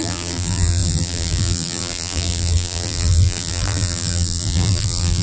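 Rural outdoor ambience: a steady high insect trill, like crickets, runs throughout. A few low thumps come about three and a half seconds in and again near the end.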